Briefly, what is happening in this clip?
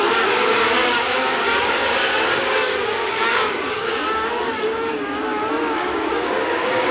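Several small open-wheel dirt-track race cars running laps together, their high-revving engines rising and falling in pitch as they go through the corners.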